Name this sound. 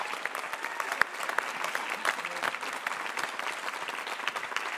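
applause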